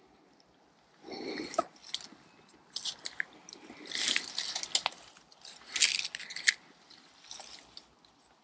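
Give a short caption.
Footsteps crunching through dry leaf litter and twigs, with brush rustling, in short scattered bursts with quiet gaps between.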